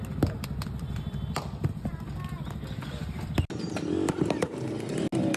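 Floury hands slapping and clapping together in sharp, irregular smacks over background chatter and a steady low rumble, which drops out about three and a half seconds in.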